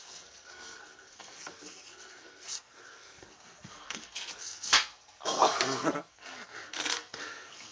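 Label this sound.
knock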